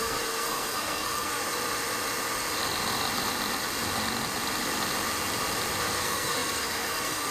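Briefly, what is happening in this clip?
Milling machine running with a 12 mm end mill cutting the edge of a metal flange held on a rotary table: a steady machining whine with a constant hiss.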